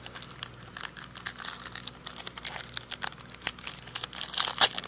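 Foil wrapper of a Panini Prizm basketball card pack being torn open and crinkled by hand: a dense crackle that grows loudest about four and a half seconds in.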